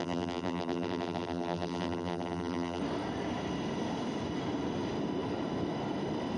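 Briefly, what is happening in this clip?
New York City subway train of R211 cars approaching and running in along the station platform, a steady rumble of steel wheels on rail.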